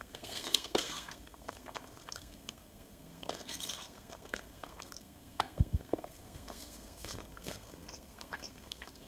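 A person eating close to the microphone: biting and chewing, with many small scattered clicks. There is a low thump about five and a half seconds in, and the sounds grow denser near the end.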